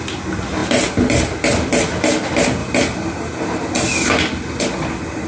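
Hands handling rubber balloons: a quick run of short scratchy rubs, about three a second, for two seconds, then a longer rub and one more short one.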